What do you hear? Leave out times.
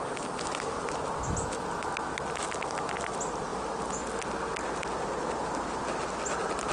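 Insects buzzing steadily.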